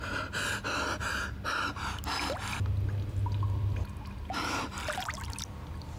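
A person gasping for breath: a quick run of sharp, breathy gasps about half a second in, then one more a couple of seconds later, over a faint low hum.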